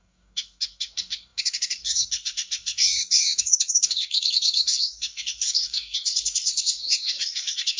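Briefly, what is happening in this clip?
European goldfinch singing.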